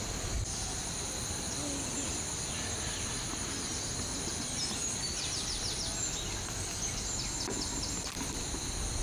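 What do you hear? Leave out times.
Steady high-pitched drone of insects, with short chirps now and then.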